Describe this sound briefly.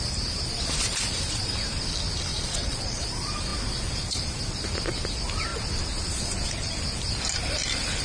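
Insects keep up a steady high-pitched drone, with a few sharp clicks.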